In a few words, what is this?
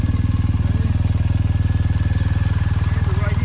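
motorcycle engine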